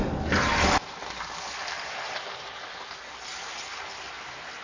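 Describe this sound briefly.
Batter-coated cauliflower florets deep-frying in hot oil in a frying pan: a steady crackling sizzle.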